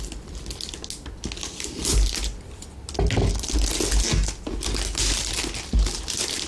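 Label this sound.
plastic packaging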